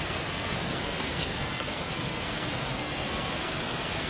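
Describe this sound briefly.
River water rushing over rocks in rapids, a steady loud rushing noise that does not let up.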